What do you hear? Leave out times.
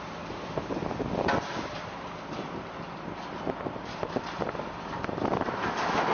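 Scrap metal shredder plant and its material handler running: steady heavy machinery noise broken by frequent metallic clanks and crunches of scrap.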